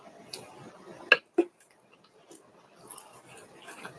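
Close-miked eating sounds: wet chewing and mouth noises over a mouthful of macaroni and cheese, with a metal spoon clicking against a ceramic plate twice about a second in.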